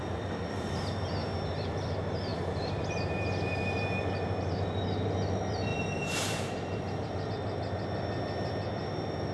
Recorded on the St Anthony Parkway Bridge above the Northtown Rail Yard. Several trains can be heard. Some are stopping, some are passing through, and one down the line was forming a train. Bridge vehicle traffic and wildlife can also be heard.